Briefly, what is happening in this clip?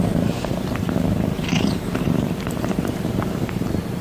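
Savannah kitten purring faintly and steadily.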